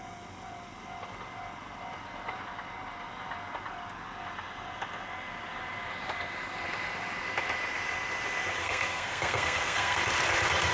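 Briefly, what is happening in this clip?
Ohmi Railway two-car electric train approaching through snow.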